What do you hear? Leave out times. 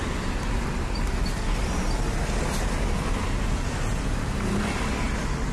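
Street traffic: cars driving past on a town road.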